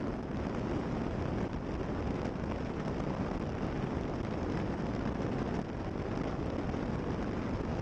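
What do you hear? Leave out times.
Steady rush of airflow over a GoPro mounted on the tail of a Cessna 340 in flight: an unbroken roar of wind noise on the microphone, even in level and without any change.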